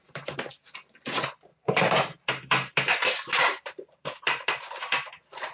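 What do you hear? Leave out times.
Cardboard box and plastic-wrapped card pack being handled and opened by hand: irregular crinkling and rustling of cellophane and packaging, with scrapes and light taps of the box and case.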